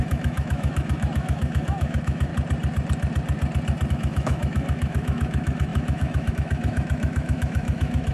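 Engine of a water pump pumping a pond dry, running steadily with an even beat of about seven pulses a second.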